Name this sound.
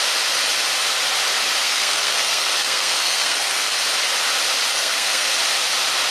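steam locomotive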